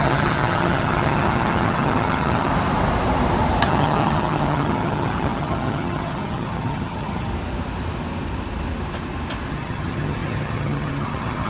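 A 2022 Gillig Low Floor Plus city bus with a natural-gas (CNG) engine drives away, its engine and tyre noise fading gradually over about ten seconds amid general road traffic. Two brief sharp sounds come through, one about three seconds in and one near the end.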